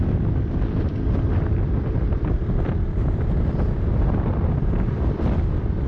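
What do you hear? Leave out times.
Small motorcycle engine running at road speed, heard from on board the bike, its note rising and falling with the throttle. Heavy wind buffeting on the microphone runs under it throughout.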